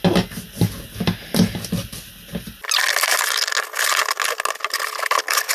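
A plastic UK three-pin plug and its cable handled and fumbled at a socket: irregular plastic clicks and knocks with cable rustle. About two and a half seconds in, the sound turns thinner and the clicks come faster and denser.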